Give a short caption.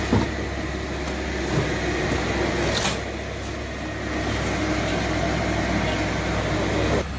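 Engine of a wheeled scrap-handling grab crane running steadily while it lifts a wrecked car body, with a few sharp clanks from the car in the grab.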